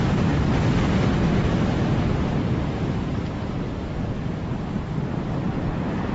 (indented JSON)
{
  "title": "南田海岸親水公園, 達仁鄉, Taiwan - the waves",
  "date": "2018-03-23 10:13:00",
  "description": "Sound of the waves, Rolling stones, wind\nZoom H2n MS+XY",
  "latitude": "22.28",
  "longitude": "120.89",
  "altitude": "2",
  "timezone": "Asia/Taipei"
}